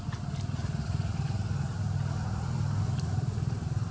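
A steady low engine rumble runs throughout, with a few faint ticks above it.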